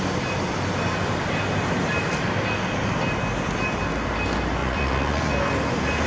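Narrow-gauge K-36 steam locomotive at slow speed, steam hissing steadily from its open cylinder cocks over a constant low rumble.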